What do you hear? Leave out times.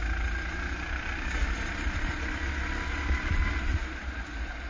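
Go-kart engine heard from the kart itself, revving up and falling back again and again as the kart takes the corners, with several sharp thumps along the way.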